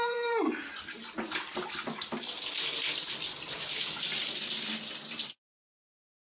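A man's long imitated cow moo, which ends about half a second in, followed by splashing water in a bathtub-shower that stops suddenly near the end.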